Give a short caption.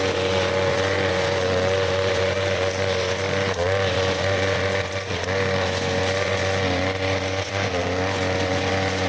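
Backpack brush cutter engine running at high speed, its nylon trimmer line spinning and cutting grass.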